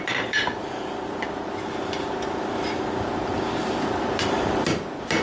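Hand hammer striking red-hot steel on a blacksmith's anvil while drawing a fork tine down to a cone: a quick run of four ringing blows, a pause of about three and a half seconds with only a steady low hum, then another run of blows near the end.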